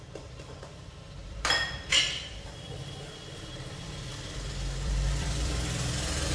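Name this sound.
batter mixing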